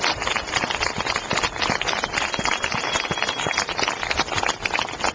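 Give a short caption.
Spectators applauding.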